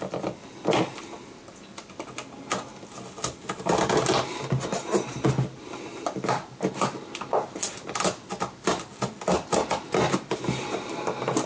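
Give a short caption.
Irregular clicks and scratches of a pointed tool picking at a holographic seal sticker on a cardboard box, trying to lift it.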